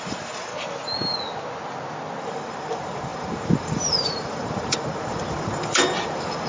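A circuit breaker switch for the pool pump snaps on with one sharp click about five and a half seconds in. Two short bird chirps sound earlier over faint outdoor background.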